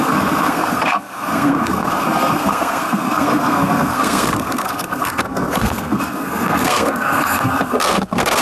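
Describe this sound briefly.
Small stream rapids rushing and splashing close to the microphone, a loud steady wash of whitewater.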